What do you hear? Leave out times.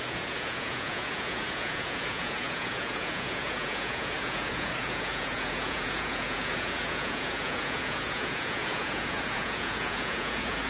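Heavy downpour: a steady loud hiss of rain with floodwater rushing over a road.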